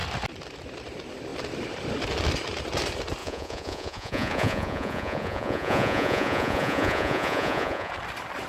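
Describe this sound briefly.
Express passenger train running at speed, its wheels clattering over the rails with a steady rush of rail noise.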